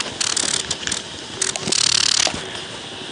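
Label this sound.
beehive frame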